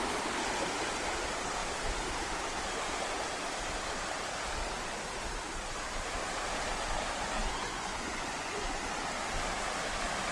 Mountain river, Piatra Craiului Park, Romania
Just walking past the mountain river.